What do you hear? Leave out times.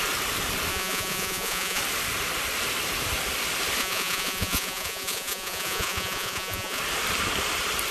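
Hurricane wind and driven rain.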